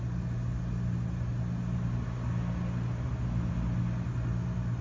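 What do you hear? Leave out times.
Hotel room tone: a steady low hum.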